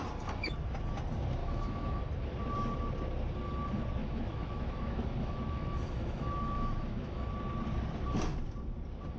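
Semi truck's reversing alarm beeping steadily and evenly, roughly a beep every three-quarters of a second, over the low rumble of the diesel engine as the tractor backs under a trailer to couple to it. A brief sharp noise comes about eight seconds in.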